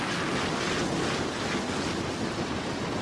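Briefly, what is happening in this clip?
Wind buffeting the microphone.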